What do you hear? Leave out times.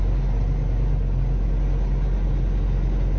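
Semi truck's engine and road noise heard inside the cab while driving: a steady, loud low rumble.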